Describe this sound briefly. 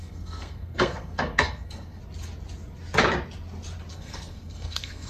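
Handling noises of craft work at a wooden table: a few sharp knocks and clatters.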